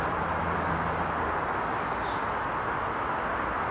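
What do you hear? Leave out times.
Steady background roar of distant city traffic.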